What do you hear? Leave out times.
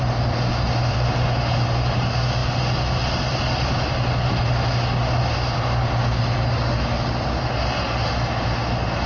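New Holland crawler combine harvester's diesel engine running steadily under load.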